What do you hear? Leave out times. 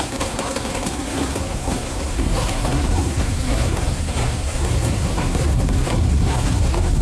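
Rain falling steadily during a night thunderstorm, a constant hiss with fine patter.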